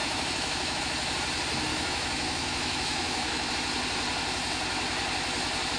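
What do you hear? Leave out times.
Sawmill band saw running steadily, its engine-driven drive turning at an even speed with no cut under way.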